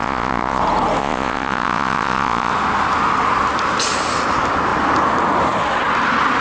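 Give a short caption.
Road traffic on a main road: cars driving past with tyre and engine noise that swells and fades as each one approaches and goes by. There is a brief high hiss late on.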